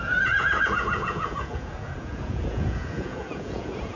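A horse whinnies once: a quavering call lasting about a second and a half that drops slightly in pitch toward its end.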